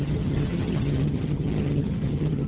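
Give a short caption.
Steady rain falling.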